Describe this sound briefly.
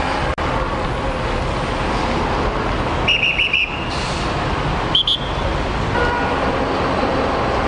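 Heavy city street traffic: a steady rumble of engines and road noise.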